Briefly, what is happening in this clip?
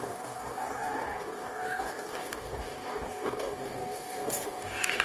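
Wooden spatula stirring and scraping thick spice paste in a metal kadai, with faint chicken calls in the background.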